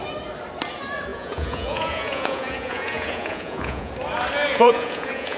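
Badminton rally: a few sharp racket strikes on the shuttlecock and low thuds of footwork on the court mat. Near the end comes one brief, loud, high-pitched squeal as the point ends, with faint hall chatter underneath.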